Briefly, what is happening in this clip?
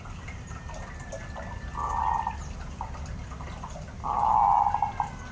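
Zebra dove (perkutut) calling.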